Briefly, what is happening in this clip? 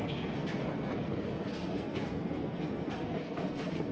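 Narrow-gauge train running along the rails: a steady rolling rumble with faint high wheel squeal, which is more noticeable in the later part.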